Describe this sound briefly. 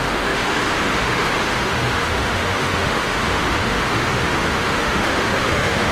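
Heavy rain falling steadily onto a flooded street, a dense even hiss.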